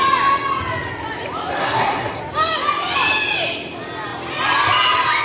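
Several high-pitched girls' voices shouting and cheering in a gym during a volleyball rally, in three bursts of a second or two each. A few sharp smacks of the ball come near the end.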